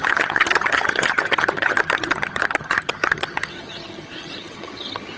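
Scattered applause from a small golf gallery, thinning out and stopping about three and a half seconds in. After it there is outdoor quiet with a few faint bird chirps.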